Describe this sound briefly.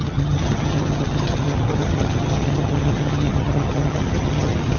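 Busy city street ambience: a steady low rumble of road traffic.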